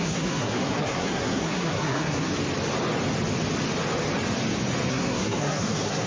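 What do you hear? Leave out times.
Plastic woven bag crushing and washing line running: a loud, even din of motors and water churning shredded plastic flakes in the washer tank, with a steady low hum underneath.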